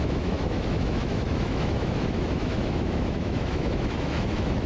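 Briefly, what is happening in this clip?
Steady, loud rush of wind buffeting a GoPro HERO8's microphone on a vehicle travelling at highway speed, mixed with road noise.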